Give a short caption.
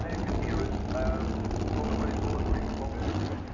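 Supercharged V8 drag-racing engines running loud on the strip.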